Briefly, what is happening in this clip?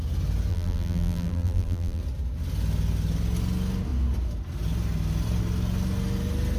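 Old grain truck's engine heard from inside the cab, pulling away and accelerating. The pitch climbs through the gears.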